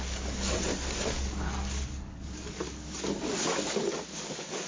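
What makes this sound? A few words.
plastic bags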